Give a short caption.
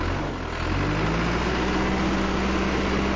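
Cat 420F backhoe loader's diesel engine working steadily as it pushes snow.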